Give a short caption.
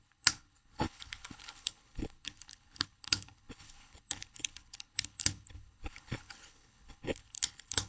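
1×4 LEGO plates handled and fitted together: irregular sharp plastic clicks and clatters.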